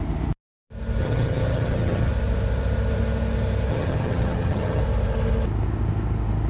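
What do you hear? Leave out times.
Diesel engines of a concrete pump truck and a concrete mixer truck running steadily.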